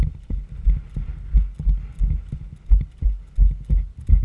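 Running footsteps on grass, heard as heavy low thuds about three times a second through a camera worn by the runner, with light clicks and rattle of gear.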